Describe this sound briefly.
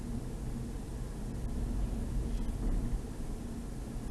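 Hyundai i30 driving at highway speed: a steady low rumble of road and engine noise heard from inside the cabin.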